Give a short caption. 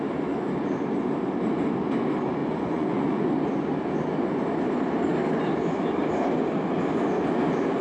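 81-722/723/724 "Yubileyny" metro train running through a tunnel, heard from inside the passenger car: a steady, loud rumble of wheels and running gear.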